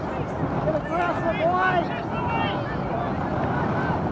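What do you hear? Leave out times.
Steady wind rumble on the microphone.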